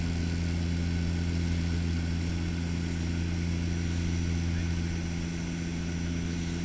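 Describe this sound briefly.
Turboprop airliner's engine and propeller droning steadily, heard inside the passenger cabin on approach.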